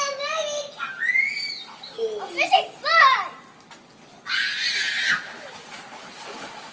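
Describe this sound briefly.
Children's voices calling and playing in a pool, in high, sliding tones.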